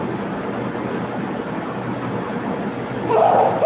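A whiteboard marker writing on a whiteboard, with a brief louder squeak and a sharp tap near the end, over a faint steady hiss.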